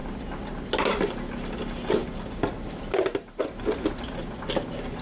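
Metal measuring spoon clinking and scraping against the seasoning container and the mixing bowl as taco seasoning is scooped out and tipped in: a string of separate clinks, the loudest about three seconds in.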